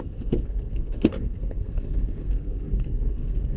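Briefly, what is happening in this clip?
A 4x4 crawling over a loose rocky mountain track, heard inside the cab: a steady low engine and road rumble with scattered sharp clicks and knocks from rocks and cab rattles.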